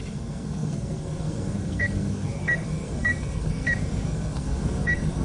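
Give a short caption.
Seven short, high-pitched beeps at uneven intervals over a low steady hum.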